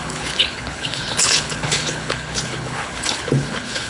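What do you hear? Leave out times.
Close mouth sounds of a person eating rice and chicken curry with her fingers: faint chewing with scattered wet smacks and clicks.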